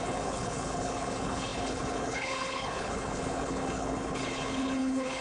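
CNC router with a 5-horsepower HSD spindle, running and cutting grooves in a sheet on the table. A steady low whine, with higher tones that change every second or two as the cutter moves.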